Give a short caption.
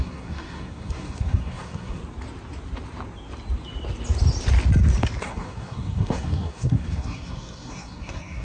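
Rustling and crinkling of nylon camping gear being stuffed into a stuff sack and packed away.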